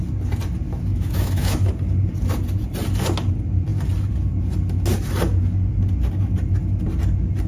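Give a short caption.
Folding pocket knife slicing through corrugated cardboard, a string of short scraping cuts and cardboard rustles, with a blade that is not freshly sharpened.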